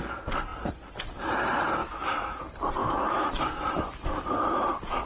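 Heavy panting breaths close to the microphone, in repeated pulses, with footsteps and short clicks and rustles of walking through undergrowth on a muddy trail.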